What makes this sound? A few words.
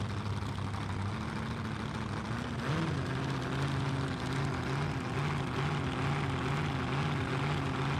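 drag car engine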